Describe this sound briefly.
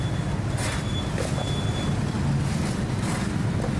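Steady street traffic rumble with occasional horn toots. Scattered sharp knocks from a cleaver striking a wooden chopping block sound now and then.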